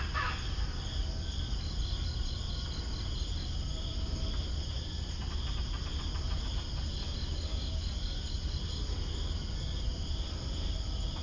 新竹市立自由車場, Hsinchu City - Facing the woods
early morning, Insects sound, Squirrel call, birds sound, Binaural recordings, Sony PCM D100+ Soundman OKM II